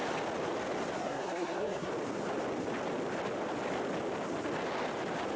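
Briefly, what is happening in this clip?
Rough storm surf breaking and washing up a sandy beach, with strong wind blowing across the microphone. A steady, continuous rushing noise with no letup.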